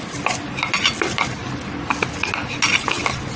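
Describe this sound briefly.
A hand kneading chena on a steel plate: irregular sharp clicks and taps against the metal.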